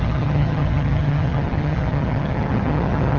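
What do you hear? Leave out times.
A passing road vehicle.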